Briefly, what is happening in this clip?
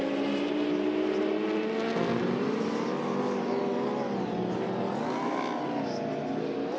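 Racing motorcycle engines at high revs, their pitch rising and falling as the bikes accelerate, change gear and pass.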